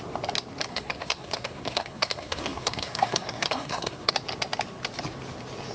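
Yellow-handled hand driver clicking in quick, irregular runs as it turns an action screw down into a rifle stock. The clicks thin out about five seconds in.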